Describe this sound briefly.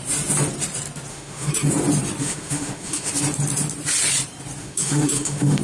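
A hand tool scraping and clicking against the steel frame of a combine harvester, in scattered short strokes with a few louder scrapes.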